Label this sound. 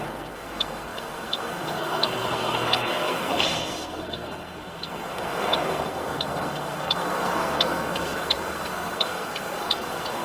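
turn signal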